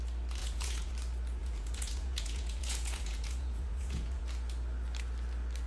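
Plastic wrapping crinkling in the hands in a run of short crackles as a trading-card pack is opened, over a steady low hum.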